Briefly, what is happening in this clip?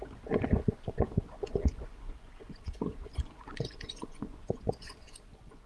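Kayak paddling: small irregular splashes and drips of water.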